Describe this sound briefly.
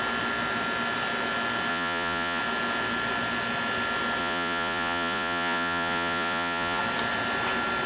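A steady motor hum with a high-pitched whine runs throughout.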